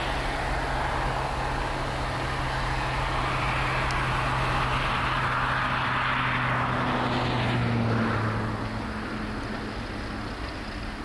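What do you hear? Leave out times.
Class 37 diesel locomotives, English Electric V12 engines, hauling a heavy steel train under power. The engine note is steady.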